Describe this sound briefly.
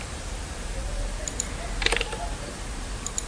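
Scattered, irregular clicks of a computer mouse and keyboard as shortcut keys are pressed, over a low steady background hum.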